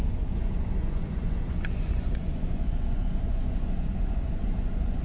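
Semi-truck diesel engine running, heard from inside the cab as a steady low rumble, with a couple of faint clicks a little over one and a half seconds in.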